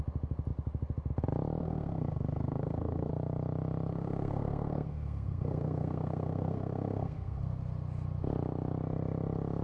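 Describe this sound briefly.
Suzuki GSX-S125's single-cylinder 125 cc engine running on the move.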